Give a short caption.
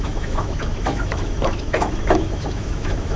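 Water splashing and trickling in irregular little gurgles over a steady low rumble.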